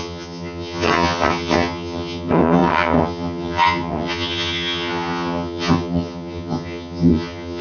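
Glass gravy jars knocked and set down on a countertop and a jar lid twisted off: a few separate knocks and clicks, one with a short ring about three and a half seconds in, then a brief scraping hiss.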